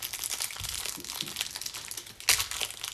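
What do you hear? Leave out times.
Plastic wrapping crinkling and tearing as a Donruss football trading-card hanger box is opened by hand.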